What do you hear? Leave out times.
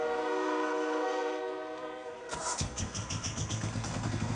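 Air horn of a passing VIA Rail Budd Rail Diesel Car sounding a chord of several steady notes, at a level crossing.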